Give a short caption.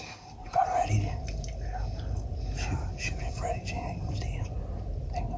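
Hushed whispering between people.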